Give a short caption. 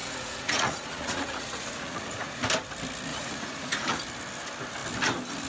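Caterpillar E120B hydraulic excavator's diesel engine running steadily while it digs, with irregular sharp clanks and knocks from the bucket and arm.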